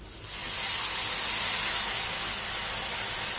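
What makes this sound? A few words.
milk sizzling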